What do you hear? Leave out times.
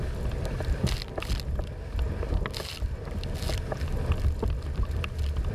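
Wind noise on the microphone, a steady low rumble, over water rushing and splashing against a windsurf board sailing at speed, with frequent irregular slaps of spray.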